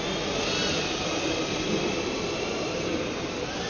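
Small ducted-propeller quadcopter (tiny-whoop FPV drone) in flight: a steady high whine from its motors and propellers over a hiss of rushing air. The whine rises and dips slightly about a second in as the throttle changes.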